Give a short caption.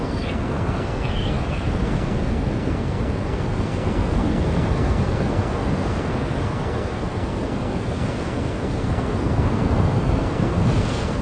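Steady, unbroken rushing noise of gale wind and waves breaking on the shore.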